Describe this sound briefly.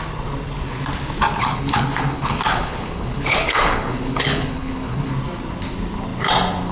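Push buttons on an old wall-mounted control box being pressed by hand.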